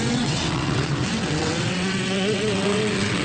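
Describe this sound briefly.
Motocross bikes racing on a dirt track, their engines revving up and down as the riders work the throttle over the jumps and corners, the pitch rising and falling again and again.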